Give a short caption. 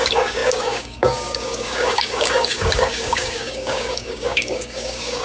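Fried onions sizzling and crackling in hot oil in a pan, with many small pops, as a wooden spatula stirs and scrapes them.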